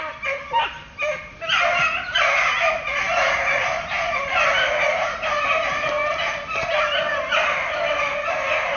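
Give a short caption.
A pack of beagles baying while running a rabbit on the trail.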